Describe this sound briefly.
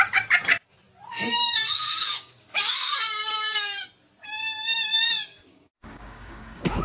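A string of animal calls: a few drawn-out calls.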